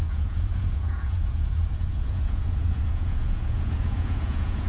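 1977 Chevrolet C10's small-block Chevy V8 running steadily with a deep low rumble, just brought back to life and still in need of tuning. A faint high whine sounds twice in the first couple of seconds.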